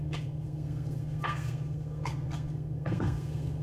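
Panini Spectra basketball trading cards being handled at a stack: about five short, sharp clicks at uneven intervals about a second apart, over a steady low hum.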